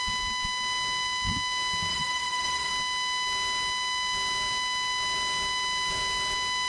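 A failed microphone puts out a steady high-pitched feedback tone, one unchanging whine with a ladder of overtones above it. The mic has gone down.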